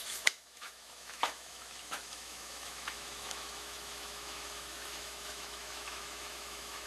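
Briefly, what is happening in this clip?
Tortilla pieces deep-frying in hot oil in a wire fryer basket, a steady sizzle.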